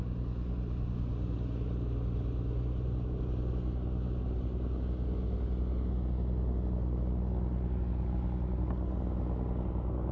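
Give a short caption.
Motorboat engine running steadily, with a low drone that grows gradually louder as the boat passes close by.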